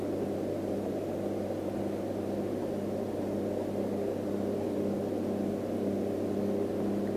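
A boat motor humming steadily at low speed, its tone pulsing slightly and evenly.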